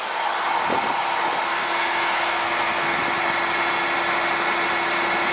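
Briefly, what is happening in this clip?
A Frecciargento high-speed train passes at speed on the next track.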